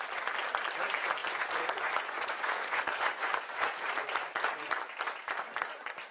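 Audience applauding: many hands clapping together in a dense patter that dies away near the end.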